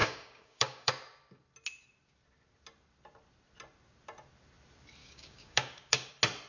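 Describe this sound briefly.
Hammer blows on a cold chisel cutting old, hard, brittle babbitt out of a steam engine's cast-iron main bearing housing.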